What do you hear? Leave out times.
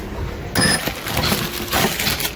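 New steel engine bolts handled in their cardboard box.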